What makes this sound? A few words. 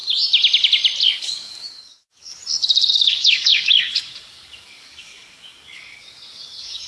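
bird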